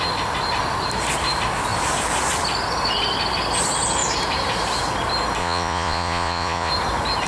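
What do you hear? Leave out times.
Birds calling with short, scattered calls over a steady low outdoor rumble.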